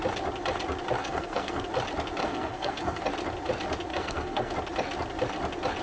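Bernina sewing machine running steadily as it sews a decorative zigzag-type stitch through the quilt block, with a regular ticking through the run.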